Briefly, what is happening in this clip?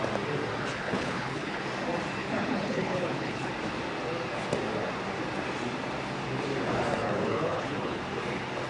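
Indistinct background talk in a gym hall, with a few sharp knocks and slaps from two grapplers moving on the mats.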